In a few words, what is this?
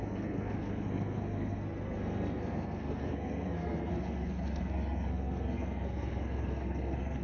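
crane engine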